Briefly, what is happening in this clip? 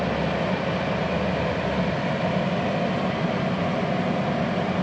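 Steady hum of a Multipro VRD MMA 400 A-MZ IGBT inverter stick welder's cooling fan. The machine is powered on and idling with no arc struck.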